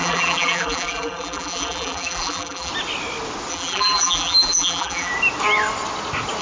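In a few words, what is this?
bee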